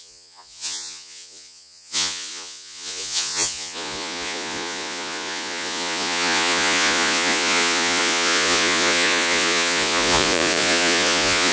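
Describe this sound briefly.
Stream running over rocks.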